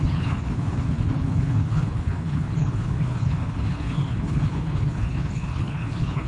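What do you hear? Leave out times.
Outdoor lakeside background: a steady low rumble, with faint, short bird chirps now and then.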